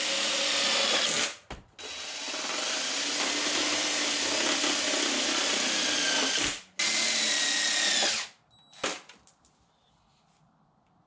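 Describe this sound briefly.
Cordless drill driving self-tapping screws into a panel to mount computer fans: three long motor runs with short gaps.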